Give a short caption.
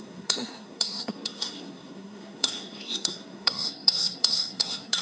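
A metal spoon scraping and clinking against a ceramic bowl as ghee is scooped out into a pot.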